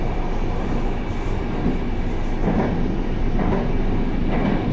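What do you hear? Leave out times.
Intercity passenger train running at close to 160 km/h, heard from the rear end of the last coach: steady wheel-on-rail rolling noise.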